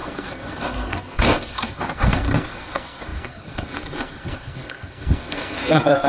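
Cardboard mini-helmet box being opened by hand: one sharp knock about a second in, then scattered rustles and light knocks of cardboard and packaging as the box is pulled open and its flap lifted off the helmet's plastic case.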